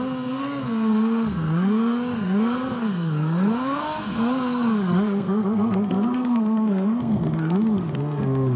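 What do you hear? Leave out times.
Ford Escort Mk2 rally car's engine revved hard over and over with its wheels spinning, as it is pushed out of a ditch.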